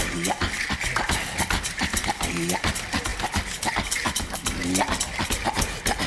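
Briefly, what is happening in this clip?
Rapid body-percussion performance: a hand drum played with quick strokes, mixed with dense mouth clicks and the jingling of a dancer's dress as she moves.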